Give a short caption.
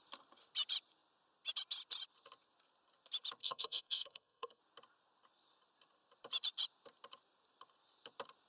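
Great tit pecking at the wooden perch with its bill.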